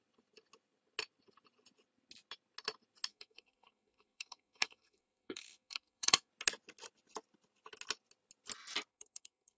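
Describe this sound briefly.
Small metal clicks, taps and scrapes of a hard drive's platter clamp, machined aluminium spacer rings and platters being worked loose and lifted off the spindle by hand and with a small screwdriver. The clicks come irregularly.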